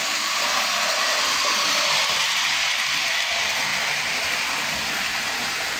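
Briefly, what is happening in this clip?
Märklin Delta BR41 model locomotive running fast over the layout's track.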